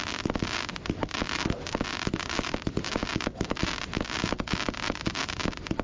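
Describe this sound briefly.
Fireworks display.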